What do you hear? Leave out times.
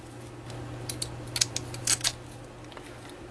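Scattered light clicks, taps and small metallic rattles of parts being handled by hand as a 48RE transmission valve body's pressure regulator, transducer and wiring connectors are fitted.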